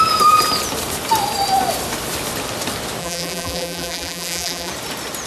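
Two faint high-pitched animal calls: one held for about a second near the start, then a shorter call falling in pitch.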